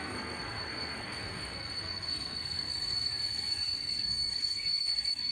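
Passenger train braking as it pulls into a station: a steady high-pitched squeal from the wheels and brakes over the rumble of the running gear. The squeal grows louder through the second half.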